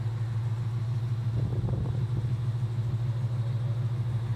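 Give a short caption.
Chevrolet 350 small-block V8 idling steadily with a low, pulsing exhaust note.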